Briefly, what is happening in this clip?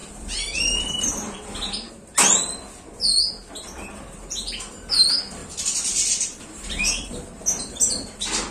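Caged European goldfinches and canaries giving many short, high chirping call notes, with wings fluttering and light clicks and knocks as they move about the wire cages.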